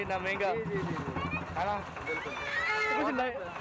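Men talking in conversation, over a steady low hum of street traffic engines.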